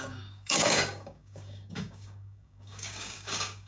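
Kitchen utensils clinking and scraping in a mixing bowl while ingredients are handled, with the loudest scrape about a second in and another near the end. A low steady hum runs underneath.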